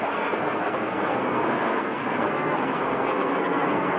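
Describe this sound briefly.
Rolls-Royce Viper turbojets of a formation of Aermacchi MB-339 PAN jet trainers in flight, a loud, steady rushing jet noise.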